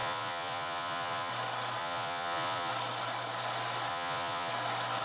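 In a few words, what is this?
belt sander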